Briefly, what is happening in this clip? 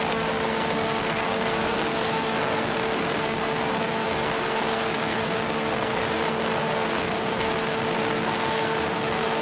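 Constant static hiss with a steady, unchanging hum of a few fixed tones, typical of the audio channel of an analog FPV video receiver.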